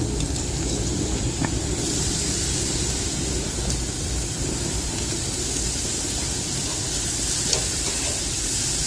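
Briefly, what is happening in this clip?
Seasoned pork cutlets and oiled vegetables sizzling on a hot grill: a steady hiss.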